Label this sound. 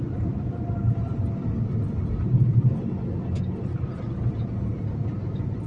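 truck engine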